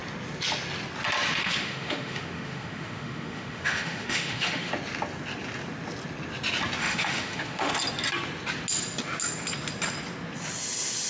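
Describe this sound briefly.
Scattered clicks and metal knocks.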